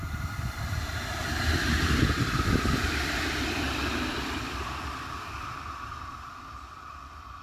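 A tram passing close on overland track: its wheels rumble on the rails, with a steady high whine alongside. The sound builds to a peak about two seconds in, then fades as the tram runs away.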